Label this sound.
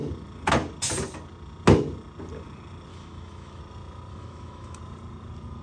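chiropractic table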